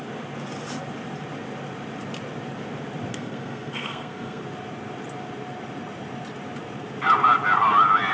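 Steady road and engine noise inside a moving vehicle's cabin at highway speed. Near the end, a louder, wavering, voice-like sound comes in over it.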